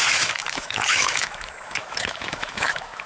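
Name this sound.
stones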